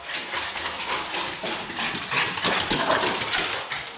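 Two Cavalier King Charles spaniels running and chasing each other, their paws and claws scrabbling on wooden floorboards: a fast, loud patter of clicks that starts about a third of a second in and is thickest around the middle.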